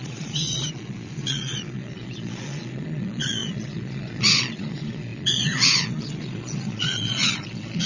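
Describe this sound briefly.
Gulls calling: a string of about nine short calls, several sliding down in pitch.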